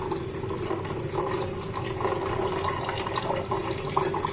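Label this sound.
liquid pouring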